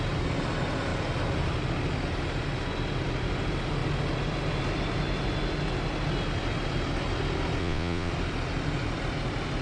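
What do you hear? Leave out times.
Fendt tractor's diesel engine running steadily as it pushes chopped alfalfa up a silage pile with a front pusher blade.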